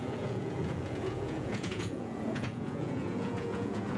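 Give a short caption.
A ghost train car running along its track, with a continuous rumble and clatter broken by knocks.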